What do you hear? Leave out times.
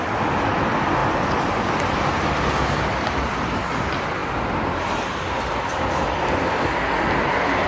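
Motor traffic noise.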